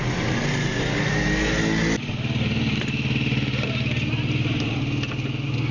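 A motor running steadily: a low hum with a high whine that rises slowly, breaks off abruptly about two seconds in, then carries on a little higher. A few light clicks are heard over it.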